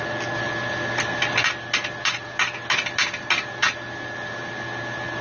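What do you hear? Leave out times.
Arc welding on a steel motorcycle swing arm: a run of sharp hammer taps on the metal.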